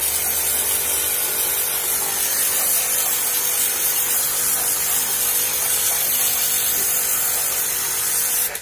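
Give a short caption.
High-pressure water jet from a pressure-washer lance hissing and splashing as it blasts an aluminium cylinder head clean.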